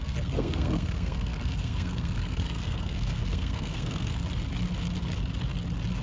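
Steady low road and engine noise inside a moving car, with rain falling on the car's body and windshield.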